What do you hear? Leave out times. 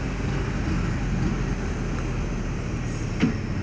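Honda Fan 150's single-cylinder four-stroke engine running at low speed, with tyre hiss on wet asphalt and the idling of heavy trucks close alongside.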